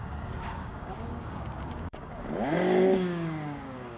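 Low background noise, broken off about two seconds in; then a motocross bike's engine revs up to a loud peak about three seconds in, and its pitch slides down as it eases off.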